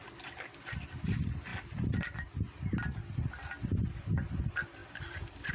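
Steel burner chamber and pipe fittings being handled and fitted together: irregular dull thumps with a few sharp metallic clinks.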